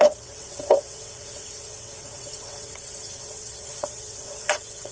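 Yeast foam on a freshly mixed sugar wash crackling as bubbles burst. There are a few sharp little pops, two in the first second and three more near the end, over a faint steady hum. It is the sign that the yeast has started to ferment the sugar.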